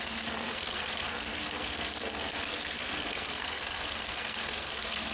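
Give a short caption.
Steady gush of water from a garden hose, the jet splashing onto the ground.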